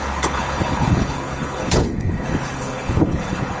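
Honda Ridgeline pickup's hood slammed shut: one loud, sharp bang about two seconds in, with a faint click about half a second in.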